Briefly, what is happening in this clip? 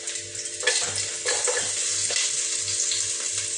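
Garlic and onion sizzling and crackling in hot oil as they are dropped into the pot, a steady frying hiss.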